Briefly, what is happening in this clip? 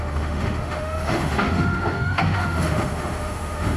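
Garbage truck at work: its engine runs steadily amid repeated clanks and knocks.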